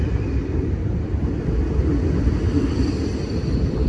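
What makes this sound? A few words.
electric train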